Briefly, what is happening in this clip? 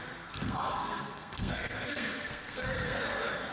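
Basketball repeatedly tipped against the backboard and bouncing on the hall floor, with short high sneaker squeaks on the court and players' voices, all echoing in a large sports hall.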